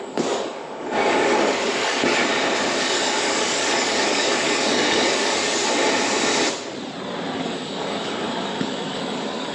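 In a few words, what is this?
hammer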